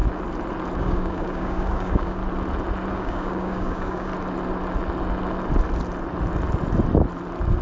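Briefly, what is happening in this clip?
A vehicle's engine running at a steady speed under a low rumble, with a few knocks and jolts along the way.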